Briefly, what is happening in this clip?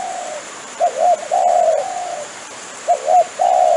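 Spotted dove cooing.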